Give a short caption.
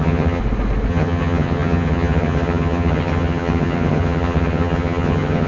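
Steady running drone of a longline fishing vessel's engine and deck machinery, a constant low hum that does not change.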